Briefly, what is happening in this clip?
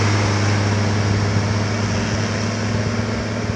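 Diesel engine of a heavily loaded cargo truck pulling hard up a steep grade as it passes.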